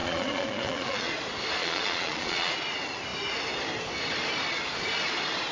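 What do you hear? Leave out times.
Japanese level crossing alarm ringing in a steady repeating beat.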